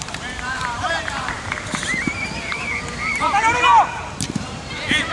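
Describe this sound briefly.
Football players shouting and calling to each other on the pitch.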